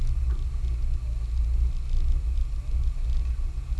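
Off-road 4x4's engine and drivetrain running as a low, steady rumble while it drives a dirt trail, with faint scattered ticks and rattles.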